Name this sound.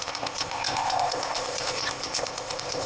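tennis racket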